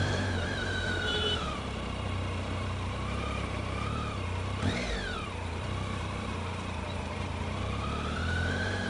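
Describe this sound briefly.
Motorcycle engine heard from the rider's position, revs rising and falling as it rides slowly and changes speed.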